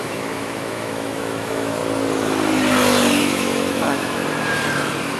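Motor vehicle engines in slow traffic. One engine's pitch drops slowly, and a vehicle passes with a swell of noise that is loudest about three seconds in.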